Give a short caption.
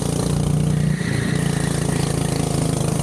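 Go-kart engine running steadily, its note shifting a few times with the throttle.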